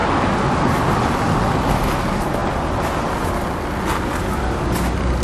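Steady road traffic noise with a low rumble, dropping away sharply at the very end.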